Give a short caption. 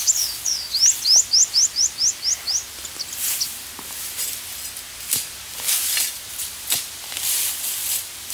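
Axe chopping wood.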